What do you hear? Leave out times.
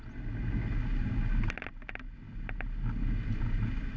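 Car interior while driving on wet roads: a steady low engine and road rumble with frequent short rattles and clicks, the rattling that the uploader apologises for.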